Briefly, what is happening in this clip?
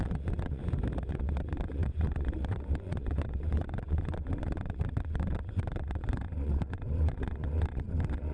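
Alfa Romeo Autodelta 2.5 V6 of a three-point racing hydroplane running hard at speed, heard from its bow amid rushing wind and water.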